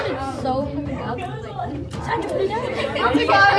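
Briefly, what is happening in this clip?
Background chatter of several voices talking at once in a classroom, no single voice clear.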